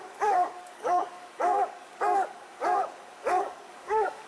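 A coonhound barking steadily at the base of a tree, a loud bark about every two-thirds of a second, each rising and falling in pitch. This is its tree bark, the sign that it has a raccoon treed.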